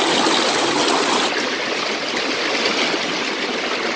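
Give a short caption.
River water rushing over shallow rapids, a steady, even flow.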